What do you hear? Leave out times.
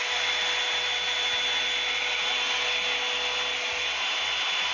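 Revlon One Step Volumizer hot-air brush running on its high setting: a loud, steady blowing rush with a steady motor whine.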